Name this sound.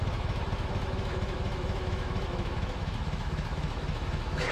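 forklift engine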